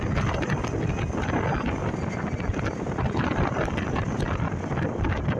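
Truck driving along a paved road: a steady rumble of engine and road noise, heavily mixed with wind buffeting the microphone, with frequent small crackles.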